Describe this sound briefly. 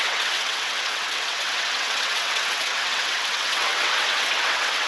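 Heavy downpour: a dense, steady hiss of rain.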